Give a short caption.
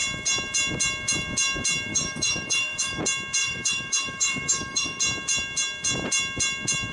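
Steam locomotive's chime whistle blowing one long blast of several notes at once.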